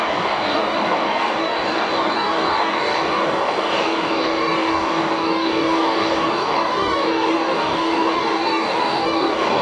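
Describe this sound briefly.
Boeing 747-400F freighter's four turbofan engines running at taxi power: a steady jet whine over a strong, even hum.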